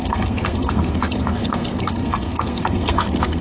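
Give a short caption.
A cat lapping water from a bowl with its tongue.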